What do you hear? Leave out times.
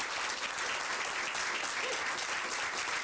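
An audience applauding: loud, steady, dense clapping that keeps up without a break.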